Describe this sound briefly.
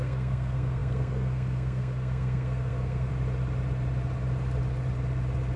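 Diesel engine of a Mercedes-Benz 608 truck, heard from inside the cab, running at a steady pace under way: a constant low drone with no gear changes or revving.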